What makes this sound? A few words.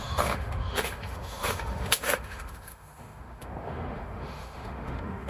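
footsteps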